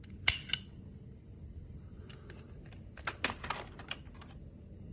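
Toy cars clicking and clacking as they are handled: two sharp clicks about half a second in, then a quick run of clacks about three to four seconds in as a toy car is set down among other toys in a plastic basket.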